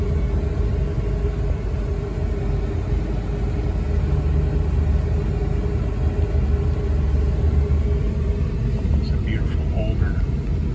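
Steady low road and engine rumble of a car driving slowly, heard from inside the cabin.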